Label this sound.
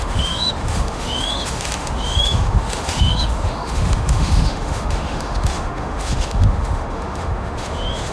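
bird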